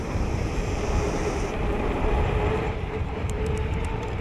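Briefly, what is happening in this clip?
Mountain bike rolling fast downhill on asphalt: wind rushing over the microphone with the steady roar and hum of the tyres on the road. The hum rises slightly in pitch as speed builds.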